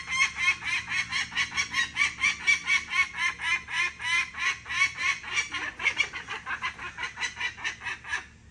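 Peregrine falcon cacking: a long run of rapid, repeated calls, about five a second, that stops suddenly about eight seconds in.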